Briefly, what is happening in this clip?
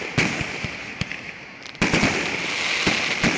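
Aerial fireworks display.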